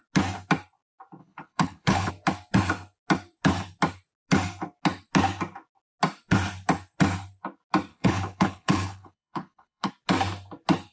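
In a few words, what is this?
ratchet wrench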